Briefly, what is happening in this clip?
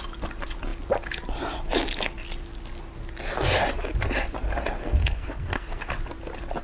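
Close-miked biting and chewing of braised meat on the bone: a dense run of small mouth clicks, with a few louder bites. A faint steady hum runs underneath.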